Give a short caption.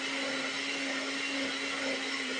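Countertop blender motor spinning up and running steadily as it purees a jar of salsa.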